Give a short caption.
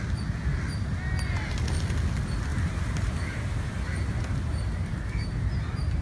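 A flock of birds calling over the beach, with short crow-like caws scattered through a steady low rumble of wind and sea.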